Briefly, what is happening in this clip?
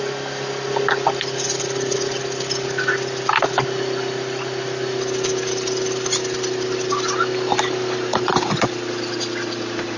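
Sparse clicks and knocks of metal power steering box parts being handled and fitted together by hand, over a steady low hum.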